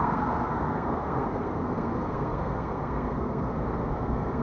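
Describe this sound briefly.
Engine and tyre noise heard inside a moving car's cabin.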